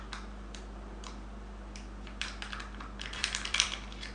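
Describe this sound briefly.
Plastic Kinder Joy egg handled and its peel-off seal pulled back: scattered clicks.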